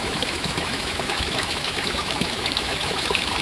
種瓜坑溪, 埔里鎮桃米里, Taiwan - Walk along the stream
Walk along the stream